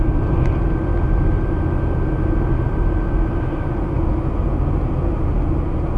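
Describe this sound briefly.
A car driving along a road: a steady low rumble of engine and tyres with a faint steady hum.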